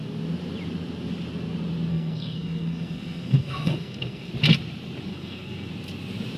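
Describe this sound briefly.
Vehicle engine and road noise heard from inside the cabin while driving, a steady hum with tyre hiss. There are two sharp knocks.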